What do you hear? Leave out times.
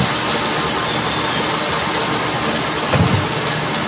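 Glutinous rice sizzling in hot oil with garlic, ginger and onion in a stainless steel pot: a steady frying hiss.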